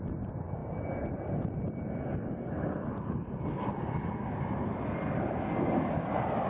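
Airliner's engines running as it passes, a steady roar that grows louder and brighter over the last few seconds as it comes closer.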